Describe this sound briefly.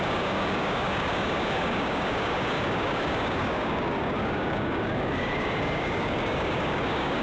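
RC model airplane in flight heard from its own onboard camera: a loud, steady rush of wind and motor-and-propeller noise.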